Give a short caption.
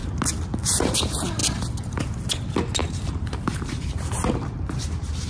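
Tennis rally: rackets striking the ball.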